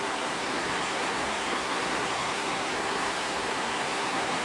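Shallow, rocky river rushing over riffles and small rapids: a steady, loud rush of water.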